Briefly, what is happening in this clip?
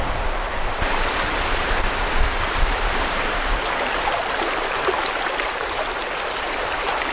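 Rushing water of a rocky mountain river running over rapids, a steady noise of running water.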